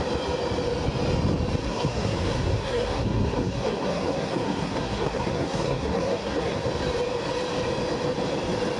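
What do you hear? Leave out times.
Freight train of covered hopper cars and tank cars passing at speed: a loud, steady clatter and rumble of steel wheels on the rails.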